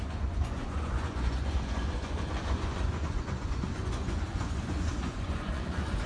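Freight train of tank cars rolling past on the near track: a steady rumble of steel wheels on the rails.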